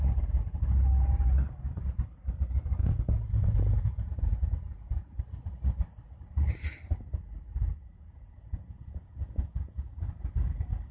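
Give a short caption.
Traffic noise from a jammed freeway of slow-moving cars.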